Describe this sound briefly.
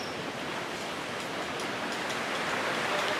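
Sea waves washing on a beach.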